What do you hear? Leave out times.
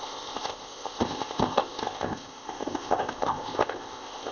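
Sliced onions sizzling in hot oil in a metal pot, stirred with a wooden spoon that scrapes and taps against the pot, giving a steady hiss with scattered clicks.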